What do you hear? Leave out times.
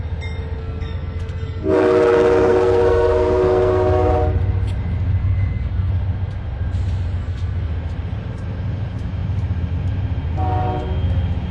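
Amtrak Genesis diesel locomotive approaching and passing close, its engine rumble growing steadily louder.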